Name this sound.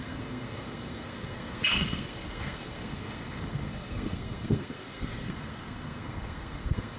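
baseball bat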